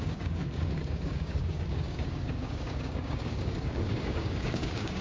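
Automatic car wash heard from inside a truck cab: cloth brushes and water spray washing over the windshield and body, over a steady low rumble. The truck's engine is off, so no engine is heard.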